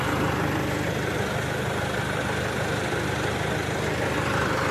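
Flatbed tow truck's engine running steadily as the truck drives past.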